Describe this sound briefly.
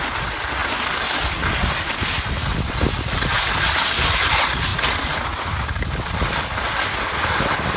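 Wind buffeting the microphone while skiing downhill, with the hiss and scrape of skis sliding over groomed, packed snow; a steady rush that swells and dips.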